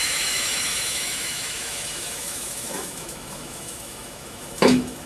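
Thin pancake batter with dill sizzling in a hot, dry frying pan, the hiss slowly dying down. One short, sharp knock about four and a half seconds in.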